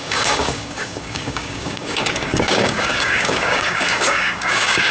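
Storm door being opened: a few clicks and knocks from the handle and latch, the loudest about 2.5 s in, with a dog moving at the doorway.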